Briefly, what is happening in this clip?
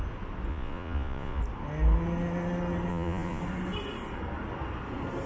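City street tram approaching along its street-running track through steady traffic noise.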